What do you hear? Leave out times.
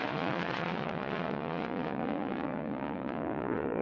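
Panavia Tornado's twin RB199 turbofan jet engines, a loud steady jet noise whose hiss slowly dulls as the high end fades, as a jet does when it moves away, with a wavering, phasing quality.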